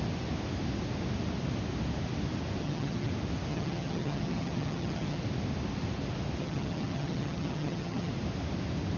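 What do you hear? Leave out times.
Whitewater creek and waterfall rushing down a narrow rock gorge: a steady, unbroken rush of falling water, deepest in the low range.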